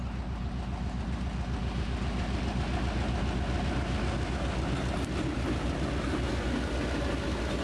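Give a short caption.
Freight train passing.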